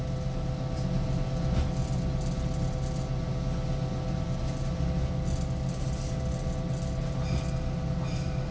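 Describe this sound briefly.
Inside the cab of diesel locomotive No. 4266 underway.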